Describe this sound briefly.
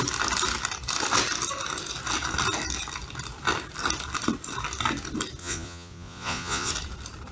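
Plastic bag crinkling and rustling in bursts as a knotted bag of soup broth is handled and opened.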